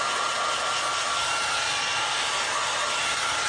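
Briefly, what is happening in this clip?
A few clicks and knocks.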